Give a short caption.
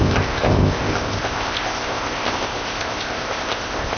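Steady rain falling on a wet street and leaves, a constant hiss, with occasional short low thumps or rumbles.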